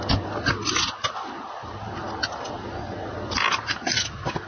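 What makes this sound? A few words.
desoldering pump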